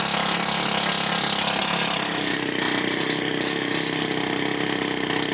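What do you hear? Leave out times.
Power tools cutting through the steel samson post base on a steel boat deck: a loud, harsh, continuous cutting noise whose pitch shifts a few times.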